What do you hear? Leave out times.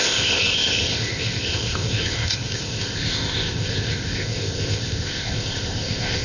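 A lure cast with a fishing rod.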